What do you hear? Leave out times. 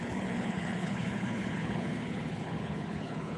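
Cat M318F wheeled excavator's diesel engine and hydraulics running steadily.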